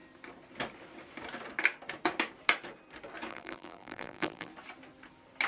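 Irregular sharp plastic clicks and taps as a USB cable plug is fumbled against the rear port and panel of a Canon PIXMA TS7451 printer while being fitted.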